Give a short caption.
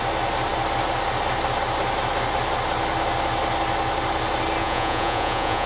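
JR Shikoku 2000 series diesel railcar engines running at idle.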